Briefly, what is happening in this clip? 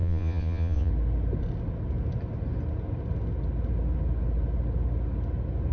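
Steady low rumble of a stationary car's idling engine and ventilation, heard from inside the cabin.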